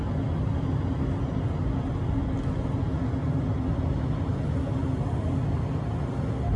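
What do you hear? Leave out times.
Steady low rumble of city street traffic with a constant low hum under it, unchanging in level.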